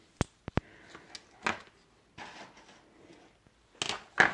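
Small handling noises: three sharp clicks about half a second in, then a few short rustles, the loudest near the end.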